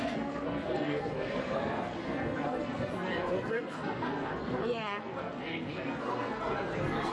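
Many people talking at once in a busy restaurant dining room, a steady babble of overlapping conversation.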